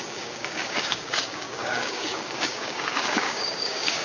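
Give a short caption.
Outdoor forest ambience: a steady high-pitched whine runs throughout.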